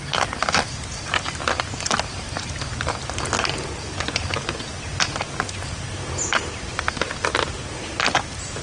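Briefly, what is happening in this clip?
Snail shells knocking against each other and against the rim of a clay pot as the snails are set into it one at a time.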